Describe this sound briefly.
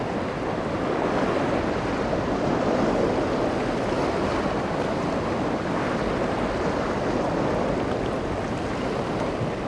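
Waves breaking and rough water rushing, with wind buffeting the microphone: a steady noise that swells a little at times, with no engine tone standing out.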